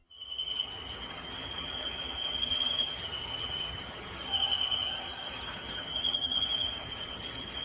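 Crickets chirping in a steady high trill, with a lower trill coming and going. It fades in after a moment of silence. Just before the end, a louder sound with low tones comes in over it.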